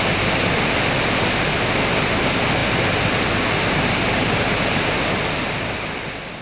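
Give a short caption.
Steady rush of a river swollen with rain, tumbling over rocks and fallen logs.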